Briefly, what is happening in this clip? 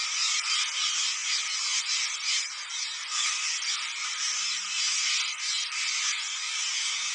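Dense, unbroken high-pitched chatter of a huge flock of green parakeets, countless birds calling at once while they feed on the ground.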